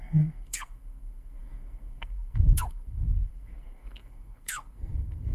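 Close-miked ASMR mouth sounds: three quick kissing squeaks, each a sharp falling chirp, about two seconds apart, with soft breathy rustles after the later two. A brief hum comes a little before the first.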